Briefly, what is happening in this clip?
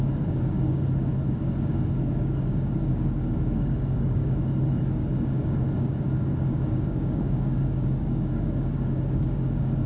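Steady cabin noise inside a Boeing 777-200ER: a constant rush with a strong low hum that does not change.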